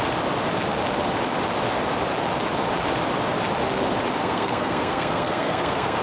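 Steady, even hiss with nothing standing out and no change in level: the background noise of a screen recording.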